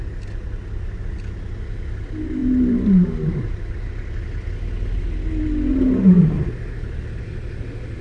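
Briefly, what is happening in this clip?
Male lion roaring.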